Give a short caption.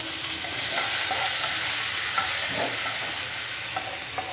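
Chopped onions frying in hot mustard oil in a nonstick pan.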